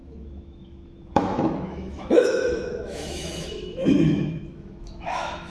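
A man's sharp, breathy gasps and exhalations, about four in a row with sudden onsets, from the burn of eating very spicy Korean noodles.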